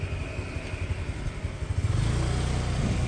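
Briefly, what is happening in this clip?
Street traffic.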